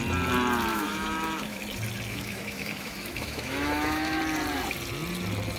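A cow mooing twice, each call about a second and a half long with a pitch that rises and falls.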